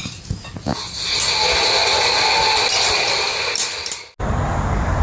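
Cutlery clinking against plates and bowls during a meal. A steady rushing noise follows for about three seconds and is the loudest part. It cuts off abruptly near the end, giving way to a low outdoor rumble.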